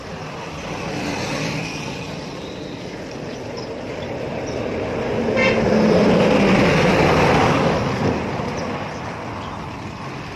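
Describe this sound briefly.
A motor vehicle passing on the road.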